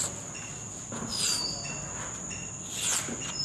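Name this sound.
masking tape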